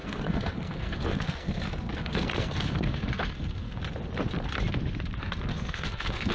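Mountain bike riding fast down a rough dirt trail: a continuous rumble of tyres over dirt, roots and rocks with frequent sharp knocks and rattles from the bike, the hardest about two and a half seconds in, and wind buffeting the microphone.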